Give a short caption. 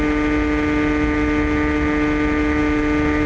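TBS Caipirinha flying wing's brushless electric motor and pusher propeller whining steadily in flight.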